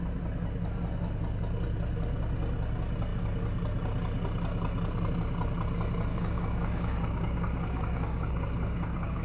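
Aluminium passenger ferry's engines running at low speed as it manoeuvres past, a steady low drone that swells a little midway.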